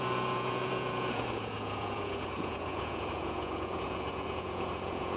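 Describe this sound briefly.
Snowmobile engine running under way, its pitch wavering up and down with the throttle.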